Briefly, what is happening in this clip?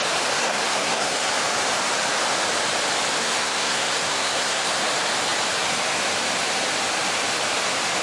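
Sable Falls, a tiered waterfall pouring over rock ledges, making a steady rushing roar of falling water.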